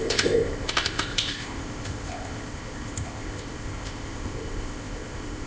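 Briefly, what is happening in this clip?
Computer keyboard keys being typed in two short runs of about half a dozen keystrokes each.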